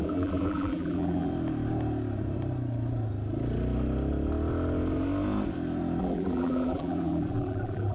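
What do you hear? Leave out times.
2019 Yamaha XT250's air-cooled single-cylinder four-stroke engine under way, its pitch rising and falling again and again as the throttle is opened and closed.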